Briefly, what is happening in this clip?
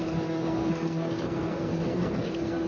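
Rally car engine at high revs, heard from inside the cabin, holding a steady note.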